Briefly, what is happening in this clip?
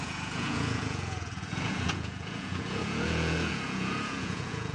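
Auto rickshaw's small engine running steadily at low speed as the three-wheeler pulls away and turns around.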